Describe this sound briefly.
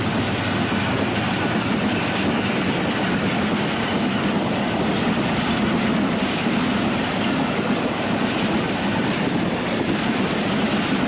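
Coaches of a diesel-hauled express passenger train rushing past at speed, a loud rumble of wheels on the rails with a few sharp clacks.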